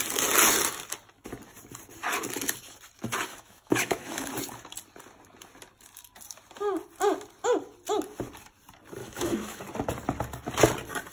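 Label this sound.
wrapping paper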